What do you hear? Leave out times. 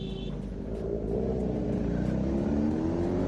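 Motorcycle engine accelerating hard.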